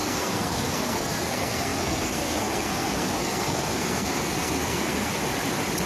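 A small mountain river rushing over boulders in whitewater rapids, a steady, even noise of fast-flowing water.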